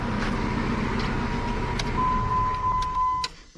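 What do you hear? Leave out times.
2005 Jeep Liberty engine idling, a steady rumble with a thin high whine that the owner blames on a noisy manual transmission.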